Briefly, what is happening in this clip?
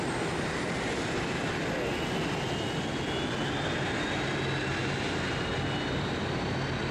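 Airbus A330-300 airliner's Rolls-Royce Trent 700 jet engines running as it taxis, a steady rush with a whine slowly rising in pitch.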